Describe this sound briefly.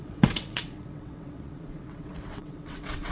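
Knife sawing through a toasted club sandwich on a wooden cutting board.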